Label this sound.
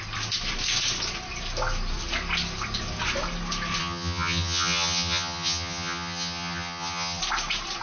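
pouring water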